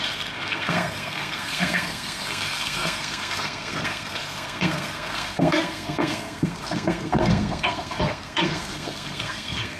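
Chicken pieces sizzling as they fry in butter in a frying pan, stirred with a wooden spatula. From about halfway through, the spatula knocks and scrapes against the pan several times.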